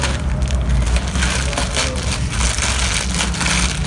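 Clear plastic parcel wrapping crinkling and rustling as it is cut open with scissors, with a few sharp clicks. The loudest crinkling comes near the end.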